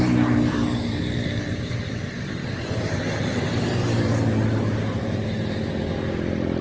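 A motor engine running, its pitch shifting up and down, loudest at the start and again about halfway through.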